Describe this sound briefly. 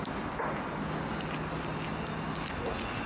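Steady outdoor background rush with no single clear source.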